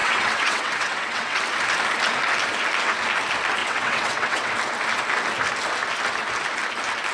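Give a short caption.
Audience applauding steadily.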